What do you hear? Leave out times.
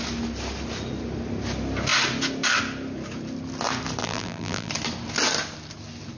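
Bubble wrap rustling and crinkling in short irregular bursts as it is handled and folded around a guitar gig bag.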